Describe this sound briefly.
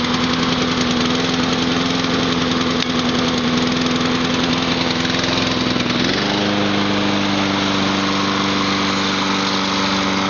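Honda four-stroke engine on a Yard Man self-propelled mulching lawn mower running steadily.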